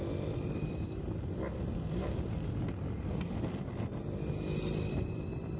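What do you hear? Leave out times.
Cafe racer motorcycle engine running under way, its pitch rising several times as the throttle is opened, over steady wind and road rush.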